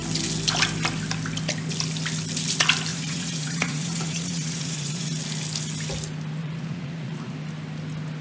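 Water running from a tap into a sink, with splashes as hands throw water onto the face. The running water cuts off suddenly about six seconds in, leaving a low steady hum.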